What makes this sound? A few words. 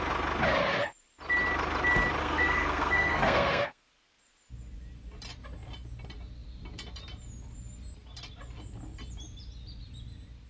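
reversing beeper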